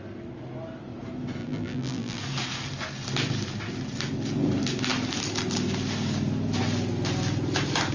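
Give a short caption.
Bubble wrap crinkling and rustling as it is handled and pulled off a wooden baby bed frame.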